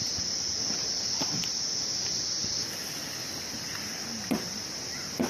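Steady high-pitched insect drone that stops about halfway through, followed by a few sharp knocks near the end.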